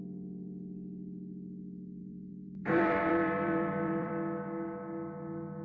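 A deep bell struck once about two and a half seconds in. It rings with many tones and slowly dies away with a pulsing, wavering hum, over the fading ring of an earlier stroke.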